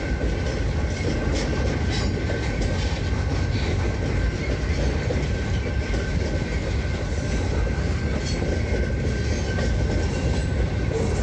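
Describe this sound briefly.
Freight train of boxcars rolling past at a grade crossing: wheels rumbling and clattering over the rails, with a thin steady high squeal from the wheels.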